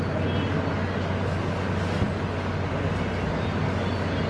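Steady, loud roar and low hum of the burners under a street stall's flat griddle stoves baking guokui flatbreads, with a light knock about two seconds in.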